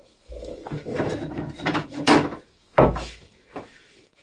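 A sheet of cardboard being handled and pushed into place against the hull: rustling and scraping, then a sharp knock a little after two seconds and a dull thud about a second later.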